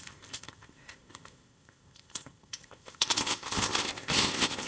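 Small clear plastic parts bag crinkling and crackling as it is pulled open by hand: a few faint crackles at first, growing louder and denser about three seconds in.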